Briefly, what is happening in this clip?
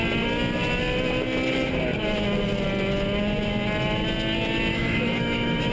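Suzuki Swift rally car's engine, heard from inside the cabin, pulling hard at stage pace.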